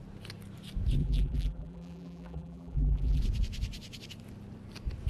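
Small brush scrubbing morel mushrooms dry, in several short runs of rapid scratchy strokes. Dull low thuds sound twice, about a second in and about three seconds in.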